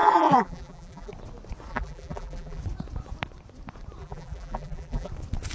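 A cat's drawn-out yowl that breaks off under half a second in, followed by a run of quick, irregular taps and scuffs like feet running on hard ground.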